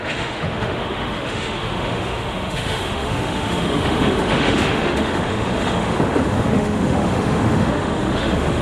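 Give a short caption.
JR Freight ED76 electric locomotive running light over the tracks, its wheels clattering over the rails.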